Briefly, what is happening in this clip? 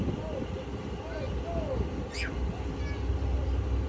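Boat motor running at idle with a steady low drone.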